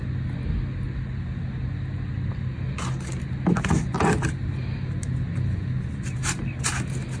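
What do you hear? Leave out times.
Scattered light clicks and scrapes from a flexible putty knife and small tubes as polyester stone resin for patching marble is scooped onto cardboard and tinted gray.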